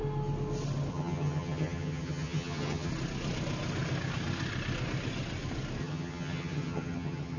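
KAI CC 206 diesel-electric locomotive passing close by at the head of a train. Its multi-tone horn cuts off about half a second in. The locomotive's low, steady engine drone then eases off slowly under the rushing rumble of the coaches rolling past on the rails.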